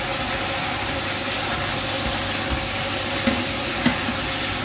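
Bean sprouts with chicken and noodles sizzling in a saucy frying pan as a wooden spatula stirs them, with two light knocks of the spatula against the pan in the second half.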